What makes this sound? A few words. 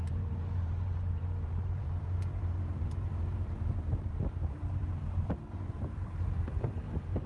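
aircraft engine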